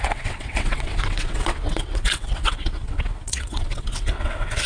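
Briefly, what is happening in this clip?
Close-miked chewing and biting with crunches and wet mouth clicks, in irregular runs, over a steady low hum.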